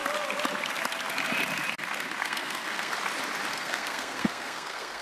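Studio audience applauding steadily. Just before the end a folk band led by an accordion suddenly strikes up.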